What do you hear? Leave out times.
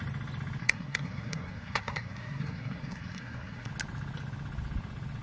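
A tractor engine running steadily.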